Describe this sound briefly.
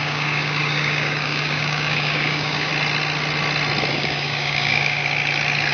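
New Holland 640 tractor engine running steadily under load, driving a PTO thresher.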